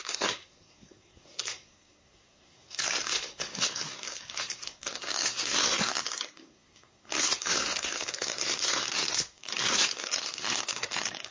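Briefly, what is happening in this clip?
Thin plastic film wrapping of a train hygiene pack crinkling and rustling as it is handled, in three long bursts with only small crackles between them.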